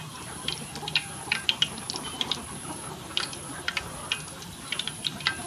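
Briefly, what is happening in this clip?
Shrimp-topped, egg-battered bread deep-frying in hot oil, crackling and popping.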